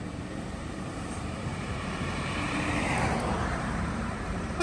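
Heavy goods trucks' diesel engines running and growing louder as they pull away and approach. Near the end a truck horn blasts for under a second, its pitch rising and then falling.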